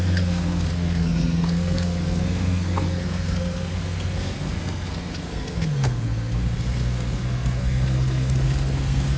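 Vehicle engine running steadily, with scattered light knocks and rattles. About five and a half seconds in, the engine note drops in pitch and then holds steady at the lower note.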